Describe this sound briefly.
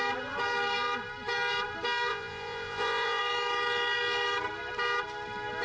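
Car horns sounding in long held blasts with short breaks between them, two pitches blaring together.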